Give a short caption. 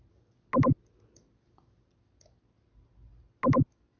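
Computer mouse button clicked in quick pairs.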